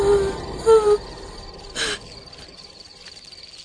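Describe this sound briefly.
Crickets chirping in a steady, pulsing trill.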